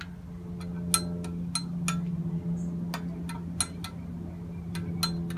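Irregular light clinks of a utensil striking the inside of a glass measuring cup, a dozen or so with a short glassy ring, as yeast is stirred into warm water. A steady low hum runs underneath.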